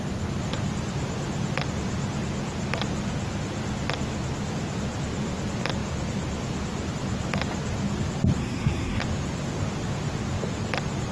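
Small sharp clicks of plastic beads and fingers knocking together as beading thread is pulled tight and knotted, about one a second, with one louder knock a little past two-thirds of the way through, over a steady low hum.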